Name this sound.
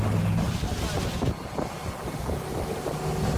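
boat motor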